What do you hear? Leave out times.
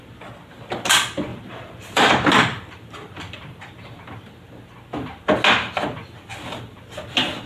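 Irregular plastic clicks, knocks and scrapes from the indoor unit of a Carrier wall-mounted split air conditioner as its parts and drain line are handled and fitted back together after declogging.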